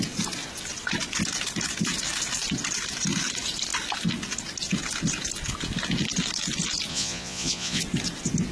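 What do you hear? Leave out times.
Rough stones clicking, crunching and scraping together as they are shifted about in a hand, in faint irregular strokes.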